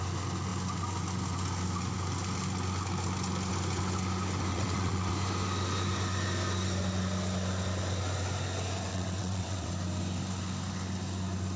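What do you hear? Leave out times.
Rice combine harvester's diesel engine running with a steady low drone.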